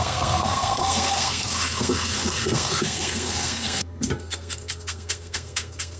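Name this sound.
sink water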